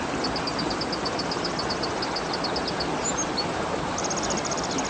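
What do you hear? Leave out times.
Steady rush of a waterfall.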